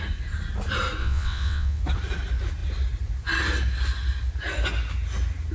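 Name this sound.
breathing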